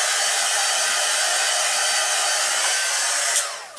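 Craft heat tool blowing steadily as it dries ink on acetate, then switched off near the end, its fan winding down.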